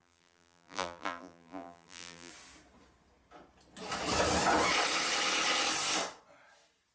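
A few knocks of handling, then a cordless drill running, a short fainter whir followed by a steady run of about two and a half seconds that stops suddenly, driving a screw into the window frame to mount the shade.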